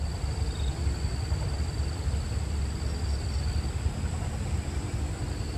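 A steady low rumble with a continuous high insect drone over it.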